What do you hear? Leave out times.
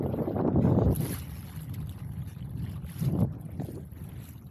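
Wind buffeting the microphone over choppy lake water around a kayak, a loud rushing noise broken by irregular gusts and splashes.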